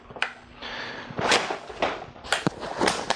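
Bugaboo Ant compact stroller being lifted upright after unfolding: a handful of sharp clicks and knocks from its frame and wheels, with rustling handling noise between them.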